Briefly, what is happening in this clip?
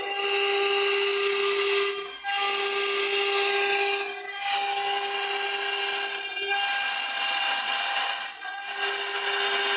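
CNC router spindle with a water-cooled bit grinding into a stone slab.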